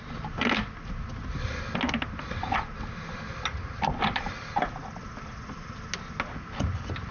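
Irregular small clicks and taps, about a dozen spread unevenly, from hands fitting a Jeep 4.0 oil filter adapter and starting its Torx bolt into the thread.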